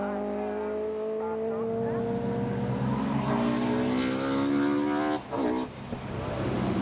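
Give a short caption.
BMW M3 E30 ex-DTM race car's four-cylinder engine accelerating hard on track. Its pitch climbs and drops back at each upshift, several times over.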